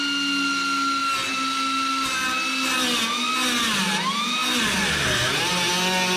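Cutoff wheel spinning at speed and cutting an angled slit through thin car floorpan sheet steel. Its steady whine sags in pitch several times as the wheel bites into the metal. It drops away briefly near the end and spins back up.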